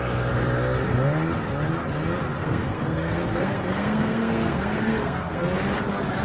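Snowmobile engine running under way, its pitch rising and falling several times as the throttle is opened and eased off.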